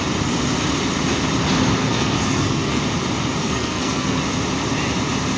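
Truck-mounted mobile crane's diesel engine running steadily.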